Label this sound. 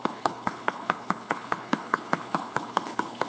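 clicking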